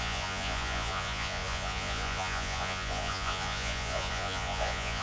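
Aquarium filter water trickling steadily, over a low steady hum.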